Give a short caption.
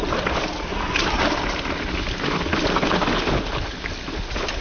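Electric mountain bike ridden along a dirt trail: tyres rumbling over the ground and wind on the microphone, with sharp clicks and knocks as the bike rattles over bumps.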